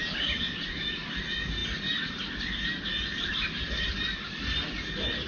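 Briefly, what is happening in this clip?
Birds chirping and calling in a steady background chorus of many short chirps.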